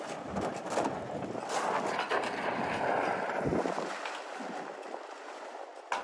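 2020 Ford F-150 pickup doing donuts on snow with traction control off: its tires spinning and spraying snow under engine power, a rushing noise that swells about half a second in and fades over the last couple of seconds. A sharp knock comes near the end.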